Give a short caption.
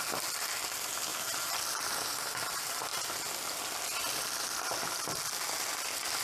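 Chicken pieces sizzling as they are seared in hot oil on medium-high heat in a stainless steel sauté pan.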